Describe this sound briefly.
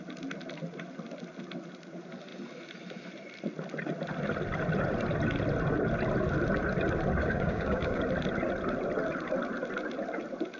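Scuba regulator bubbles heard underwater.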